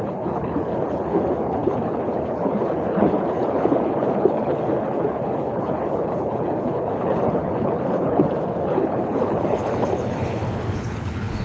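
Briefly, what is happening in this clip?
River water gurgling and sloshing around a kayak, with a few small irregular knocks.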